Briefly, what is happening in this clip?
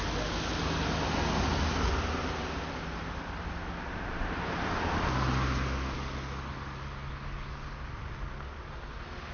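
Road traffic: several cars passing one after another, a rush of tyres and engines that swells and fades with each pass.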